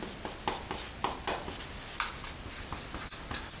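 Dry-erase marker writing on a whiteboard: a run of quick scratchy strokes, with two short high squeaks of the felt tip near the end.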